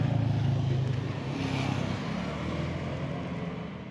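Road traffic going by: a steady low engine hum with tyre and road noise, and a louder hiss about one and a half seconds in as a vehicle passes.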